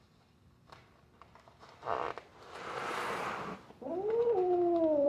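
A cat zipped into a restraint bag, upset, gives a breathy hiss and then a long, low, drawn-out yowl from about three and a half seconds in that rises, then slides down in pitch: the distress of a cat unhappy at being restrained.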